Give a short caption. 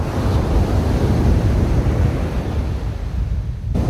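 Small waves breaking and washing up a beach, over a low wind rumble on the microphone.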